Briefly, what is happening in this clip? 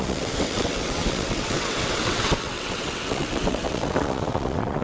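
Ocean surf breaking and washing up the beach at the water's edge, a steady rushing noise, with wind buffeting the microphone.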